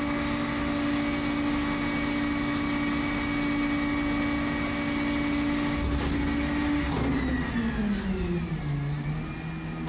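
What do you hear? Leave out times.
Refuse truck engine running at raised speed with a steady hum.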